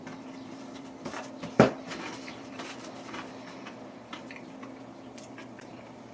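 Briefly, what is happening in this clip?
Chewing a mouthful of cold, crispy fried chicken with dentures: faint, scattered crunches and clicks.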